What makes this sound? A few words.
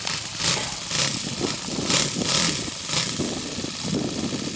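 aircraft engine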